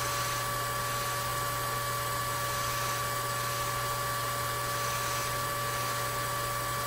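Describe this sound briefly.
Steady low electrical hum from the recording setup.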